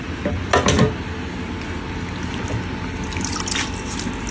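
Soft, juicy roasted tomatoes dropped from tongs into an empty plastic blender jar: two wet plops about a second in, followed by faint dripping.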